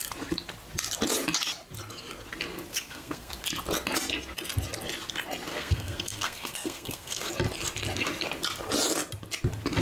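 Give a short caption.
Close-up eating with the hands: fingers scraping and squelching through thick, oily sauce on a plate, with wet chewing and lip smacking. The clicks and smacks come irregularly and close together.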